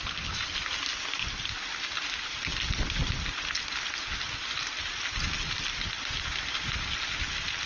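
Mountain bike rolling along a forest road: the tyres crackle irregularly over grit and small debris, with wind rumbling on the microphone.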